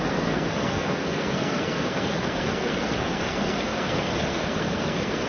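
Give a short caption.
Creek water rushing steadily.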